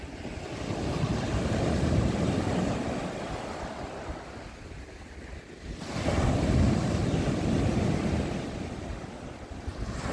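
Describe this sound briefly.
Sea surf on a slightly stormy sea.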